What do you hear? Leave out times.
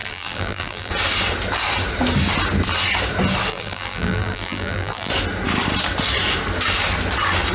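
Silicone spatula stirring whole spices being dry-roasted in a pan with no oil: the dry seeds, chillies and bay leaves scratch and rattle against the pan bottom. There are frequent irregular light clicks and taps.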